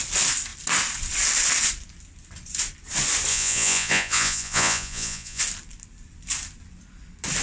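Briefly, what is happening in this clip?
Plastic packing material being pulled out of a cardboard shipping box: irregular crinkling and rustling of air-pillow and bubble wrap.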